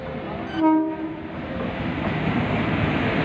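Electric passenger train approaching a platform, its locomotive sounding one short horn blast about half a second in, then a steadily rising rumble as the train draws close.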